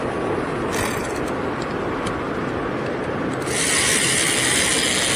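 Power ratchet running in the new retaining bolts for the camshaft solenoids, with a hiss. There is a short run about half a second in, then a longer, louder run from about three and a half seconds in.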